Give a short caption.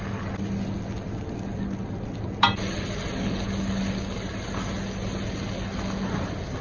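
Kitchen prep sounds in quick succession.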